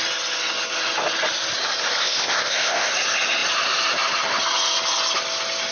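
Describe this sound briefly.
Pressure washer spraying a high-pressure jet of water onto a generator's metal panels and frame: a continuous hiss and spatter that shifts in tone as the jet moves, with a steady hum underneath.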